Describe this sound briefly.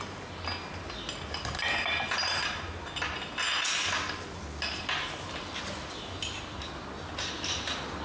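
Steel tools and bolts clinking with sharp, ringing metallic strikes as bolts are run in and tightened on a steel engine-stand bracket on the engine block.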